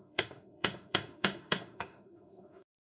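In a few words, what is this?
spoon and pot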